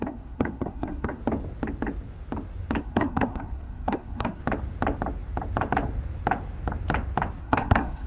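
Chalk writing on a blackboard: a quick, irregular run of small taps and clicks as the chalk strikes and drags across the board.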